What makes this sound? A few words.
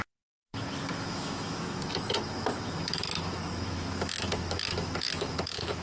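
wire brush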